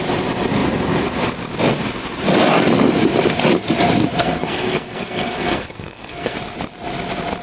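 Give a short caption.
Car cabin noise while driving slowly on wet, partly flooded streets in the rain: steady engine and tyre-on-water hiss with a faint hum, and scattered clicks and knocks.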